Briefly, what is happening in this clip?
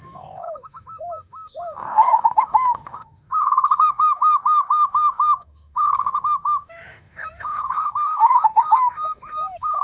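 Crossbred zebra dove (perkutut) cooing: repeated phrases of rapid staccato notes, broken by a few short pauses.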